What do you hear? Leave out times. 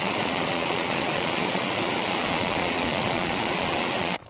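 Small mountain stream cascading over rocks: a steady rush of water.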